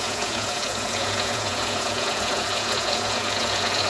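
Steady soft sizzle of carrot halwa cooking in ghee in an aluminium pressure cooker on a gas burner, over a constant low hum.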